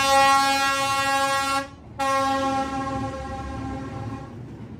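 Diesel locomotive's horn sounding two long blasts as it passes close by. The first lasts almost two seconds; after a short break, the second fades away over about two seconds.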